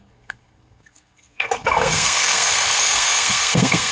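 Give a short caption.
Sliced lotus root boiling in a shallow pan of water, a steady bubbling hiss.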